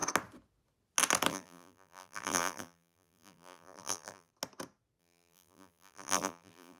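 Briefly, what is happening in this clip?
Stack of clay poker chips being shuffled by hand on a table.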